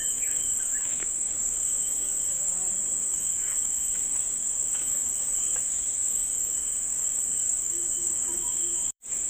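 Steady, high-pitched chorus of forest insects, a continuous shrill drone that breaks off for a moment near the end.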